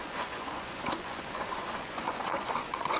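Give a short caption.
Light, irregular clicks and taps of plastic toys being handled.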